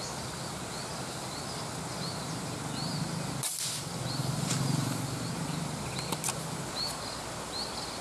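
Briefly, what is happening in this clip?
Air rifle firing 4.5 mm pellets.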